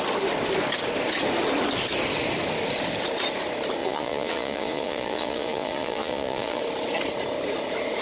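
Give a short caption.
Scattered clicks and knocks of metal drill-press parts being handled and fitted together.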